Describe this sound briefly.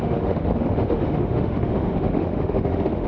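Single-cylinder four-stroke KTM trail bike engine running steadily under load, its pitch wavering a little with the throttle, heard close up from a helmet camera.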